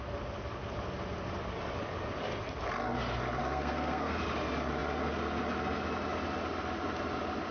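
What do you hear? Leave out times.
Diesel engine of an 8x8 trial truck labouring over rock.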